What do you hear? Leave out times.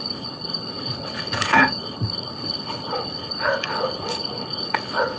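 Crickets chirring in a steady, unbroken trill, with a handful of sharp clicks and soft rustles from food wrapped in paper being handled at the table.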